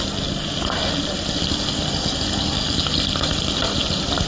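Lamb sweetbreads frying in oil in a pan: a steady sizzle with a few sharp pops or spits now and then.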